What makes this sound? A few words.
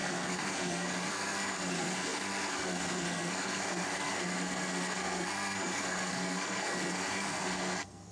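blender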